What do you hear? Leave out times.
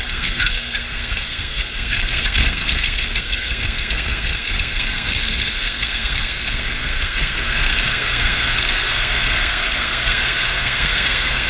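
Riding noise from a Honda Dio scooter in traffic: steady wind rumble buffeting the helmet-mounted camera's microphone, with the scooter's engine and passing traffic running underneath.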